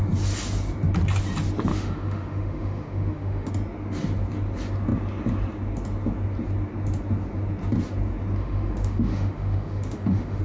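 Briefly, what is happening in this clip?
Scattered computer mouse and key clicks as a computer is worked, a few sharp ones standing out, over a low steady hum.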